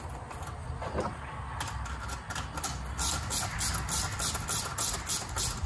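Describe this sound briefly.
Ratchet with a 10 mm deep socket clicking as it loosens an intake filter's hose clamp.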